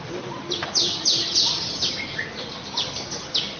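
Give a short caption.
A bird chirping.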